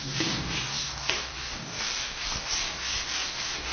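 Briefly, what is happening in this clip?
Handwriting.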